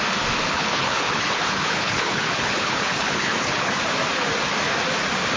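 Steady rush of water spilling from a wooden grist-mill flume and falling to the ground below.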